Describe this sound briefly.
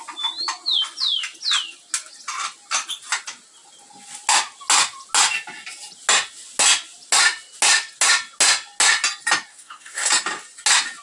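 Hand hammer striking metal, beating a bent seed-planter nozzle part straight.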